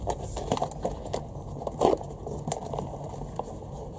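Rustling and crinkling with scattered light clicks as hands handle things on a workbench strewn with paper shop towels; one louder rustle about two seconds in.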